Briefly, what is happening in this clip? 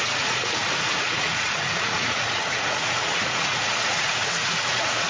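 Steady rush of running water with a low hum underneath.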